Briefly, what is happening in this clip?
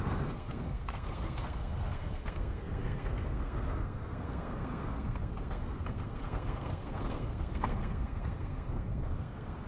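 Trek Slash 9.9 enduro mountain bike ridden fast down a dirt trail: steady wind rushing over the camera microphone, with the rolling of the tyres and a constant clatter of the bike over the rough ground.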